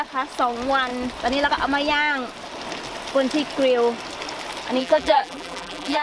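A voice talking in short phrases over a steady hiss, with a quieter stretch of hiss alone about halfway through.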